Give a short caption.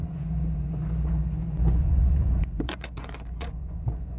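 Samsung Galaxy A51's cardboard retail box being handled for opening.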